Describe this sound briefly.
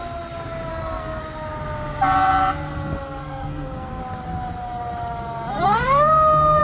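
Fire engine siren sliding slowly down in pitch.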